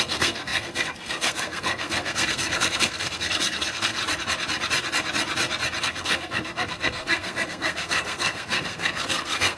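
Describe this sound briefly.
Steel chisel scraping rust off a thin steel saw blade on a wooden bench: a harsh metal-on-metal rasp in rapid repeated strokes.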